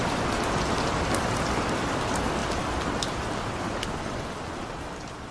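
Steady rain falling, with a few louder single drops, fading out near the end.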